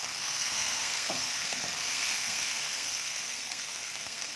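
Green chillies and ground yellow mustard seed sizzling in hot oil in a pan, stirred now and then with a plastic spatula, with a couple of light knocks. The sizzle eases off a little over the last couple of seconds.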